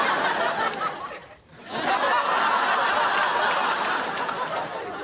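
Sitcom laugh track: a crowd of audience laughter that dies away about one and a half seconds in, then swells again and slowly fades.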